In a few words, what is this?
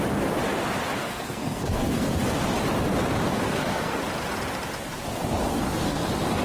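ocean waves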